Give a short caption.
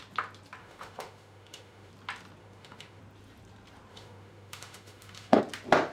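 Flapjack oat mix being tipped from a plastic bowl into a parchment-lined metal baking tin and pressed down with a spoon.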